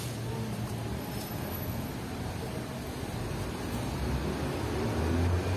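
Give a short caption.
Road traffic.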